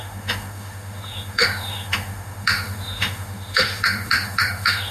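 Wooden percussion clicks from a tik-tok block playing a simple rhythm pattern: two single strokes about a second apart, then a quick run of five strokes near the end. Fainter clicks fall in between.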